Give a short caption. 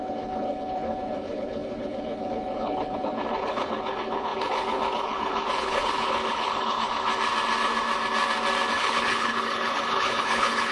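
Band saw running with a steady motor hum.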